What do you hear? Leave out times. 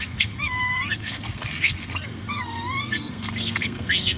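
Infant long-tailed macaque crying: a run of short, high, wavering cries that sweep up and down.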